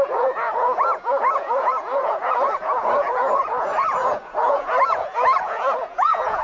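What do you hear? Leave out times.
A chorus of harnessed sled dogs barking and yipping, many short calls overlapping without a pause.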